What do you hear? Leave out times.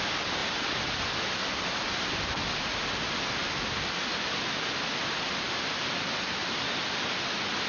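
Steady, even rushing hiss with no change in level and no distinct events, strongest in the upper middle range, like outdoor water or wind noise.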